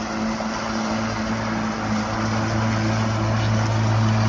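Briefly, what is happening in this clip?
Makita 18V X2 (36V) brushless cordless lawn mower running and cutting tall grass.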